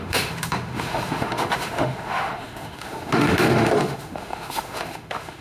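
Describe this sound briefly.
Clear plastic blister packaging and a cardboard box being handled.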